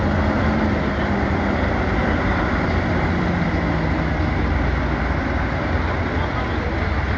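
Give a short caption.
Scania truck tractor unit's diesel engine running as it pulls slowly forward, a steady low rumble.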